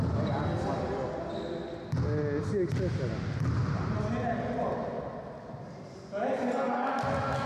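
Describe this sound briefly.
Basketball game sounds in a large, echoing gymnasium: a ball bouncing on the court, players' shouted voices and short high squeaks.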